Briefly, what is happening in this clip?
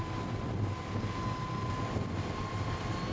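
A Claas Jaguar forage harvester chopping maize and blowing it into a trailer, with the tractor running alongside.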